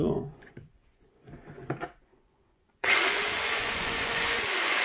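Ferrex corded rotary hammer switched on in chisel (hammer-only) mode and run briefly without load: loud motor and electropneumatic hammer mechanism starting abruptly about three seconds in, its whine rising as it spins up and dropping near the end as the trigger is let go.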